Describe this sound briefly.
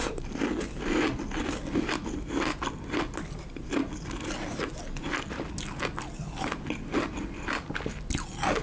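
Close-up biting and chewing of powdery ice: many sharp crunches.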